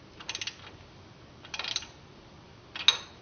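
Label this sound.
ratchet wrench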